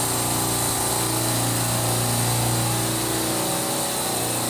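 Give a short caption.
Supermarket refrigeration rack's bank of semi-hermetic compressors running: a loud, steady mechanical hum with an even hiss over it.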